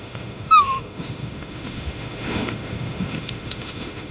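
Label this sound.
monkey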